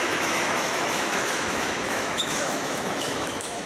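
Table tennis rally: the ball knocking back and forth off bats and table, over a steady background murmur of a large hall.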